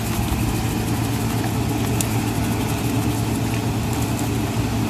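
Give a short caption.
Steady low hum of a running motor or engine, even throughout, with a few faint clicks.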